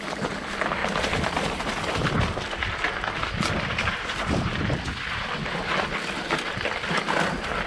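Specialized Levo electric mountain bike riding over a dry, stony trail: tyres crunching on loose gravel and the bike rattling over small bumps, with many short clicks and knocks, and wind buffeting the microphone.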